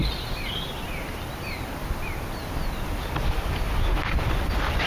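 A golf club striking the ball off the tee: one sharp click about four seconds in. Birds chirp in short falling notes throughout, over light wind.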